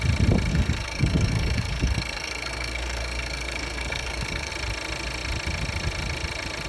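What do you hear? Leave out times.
Audi A3's 1.4-litre (1395 cc) TFSI turbocharged petrol four-cylinder idling steadily, heard close up under the bonnet, with a steady high-pitched whine over the engine note.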